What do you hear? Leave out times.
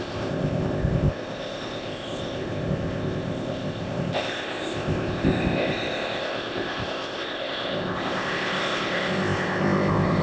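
Kubota M6040 tractor's diesel engine running steadily under load while hauling through mud, growing steadily louder as it comes closer.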